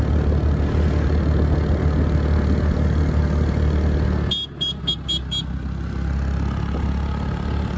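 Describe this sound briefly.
Heavy wind and road rumble while riding a scooter.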